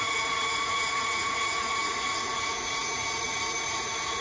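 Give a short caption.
Two electric linear actuators running together in reverse, retracting their rods: a steady motor-and-gearbox whine made of several even tones.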